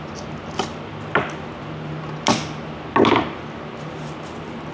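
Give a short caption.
Hands cutting and handling evergreen sprigs and floral wire with scissors: a scattered series of short, sharp snips and clicks.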